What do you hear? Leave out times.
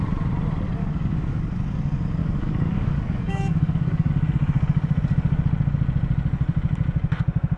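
KTM Duke 250's single-cylinder engine running at low revs while the bike rolls slowly, with an even pulsing beat.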